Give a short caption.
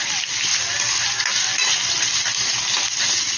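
Potato chunks, onions and green chilies sizzling in oil in a metal wok, stirred with a spatula that scrapes and clicks against the pan again and again.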